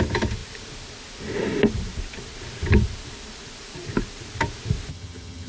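Scattered soft clicks, knocks and rustles of a hunter handling a muzzleloader on shooting sticks and shifting in his clothing inside a fabric ground blind, the sharpest knock about one and a half seconds in.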